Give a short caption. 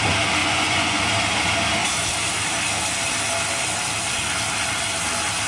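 A vertical band sawmill running and ripping a plank of coconut palm wood, a steady loud sawing noise.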